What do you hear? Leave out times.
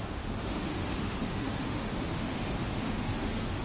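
Underground waterfall in a cave pouring into a rock pool: a loud, steady rush of falling water.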